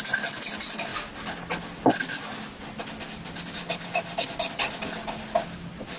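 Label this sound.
pen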